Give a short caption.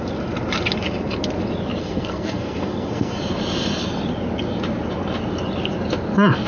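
A person biting into and chewing a mouthful of cheeseburger, over a steady low background noise.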